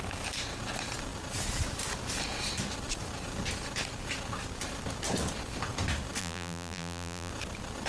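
Kittens scuffling over a pair of sandals on a tile floor: irregular soft thumps, taps and scrapes as the sandals are knocked about, with the loudest thump just after the start and another cluster about five and a half seconds in.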